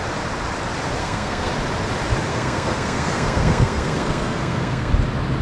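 Ocean surf washing over and around rocks as a steady rushing noise. Wind buffets the microphone, with a couple of low thumps about halfway through and near the end.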